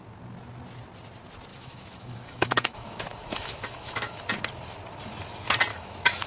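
Sharp clicks and knocks, starting in a quick cluster about two and a half seconds in and then coming scattered, as a coil of black plastic water pipe is handled and pulled up. Before that there is only a faint low hum.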